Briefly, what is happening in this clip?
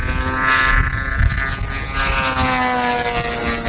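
Petrol two-stroke engine with MTW tuned pipes on a Pilot RC Laser 88 aerobatic model plane, running in flight.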